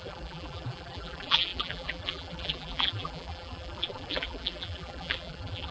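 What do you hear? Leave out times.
White-tailed deer fawn wading in shallow pond water: scattered small splashes and sloshing steps over the steady hiss of a trail camera's microphone.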